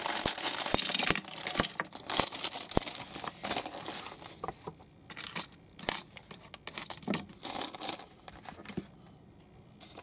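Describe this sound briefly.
Clear plastic parts bags crinkling as they are handled and emptied, with light clicking and clattering of small plastic building bricks tipping out onto the table.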